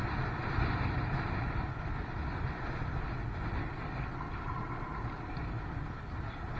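Steady wind rumble on a bicycle-mounted camera's microphone, with tyre noise from the bicycle riding on a wet tarmac lane.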